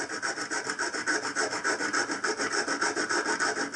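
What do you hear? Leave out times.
Fine-cut hand file rasping on the steel kick of an old Ka-Bar slip joint pocket knife blade, in quick, even strokes.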